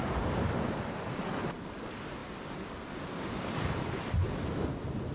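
Small waves washing onto a sandy beach, with wind buffeting the microphone. There is a short low thump about four seconds in.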